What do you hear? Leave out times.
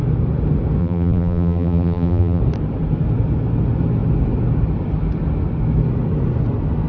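Steady low rumble of a moving car's road and engine noise, heard from inside the cabin.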